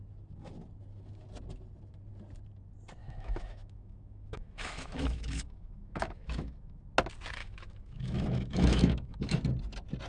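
Gloved hands rummaging under a lifted roof membrane in the eaves, pulling out old debris and fixings: irregular scraping, rustling and a few sharp clicks and knocks, loudest in the last few seconds.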